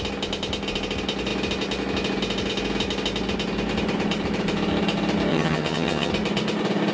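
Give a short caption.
Freshly rebuilt Yamaha RXT 135 single-cylinder two-stroke engine running after its first start, a fast, rattly two-stroke beat with a loud exhaust from a holed muffler.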